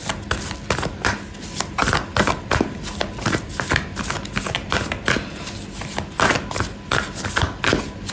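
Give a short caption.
A deck of oracle cards being shuffled by hand: a long run of irregular quick clicks and snaps as the cards slide and slap together.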